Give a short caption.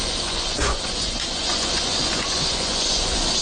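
Steady, high insect buzzing in the forest, with scattered clicks and knocks of trekking poles and boots against rock as a hiker scrambles up a boulder.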